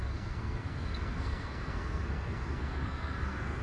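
Steady road traffic noise from a busy multi-lane road: a constant low rumble of passing vehicles, with no single vehicle standing out.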